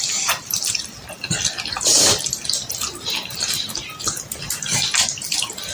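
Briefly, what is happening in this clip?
A person eating chow mein noodles, slurping and chewing: a run of small wet mouth clicks and smacks.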